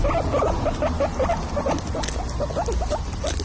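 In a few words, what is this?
guinea pig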